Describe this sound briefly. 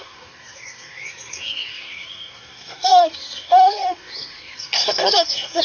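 Birds chirping faintly.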